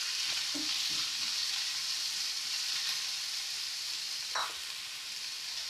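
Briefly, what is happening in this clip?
Chopped onions sizzling in hot oil in a nonstick frying pan, with a steady frying hiss, as a wooden spatula stirs and scrapes through them.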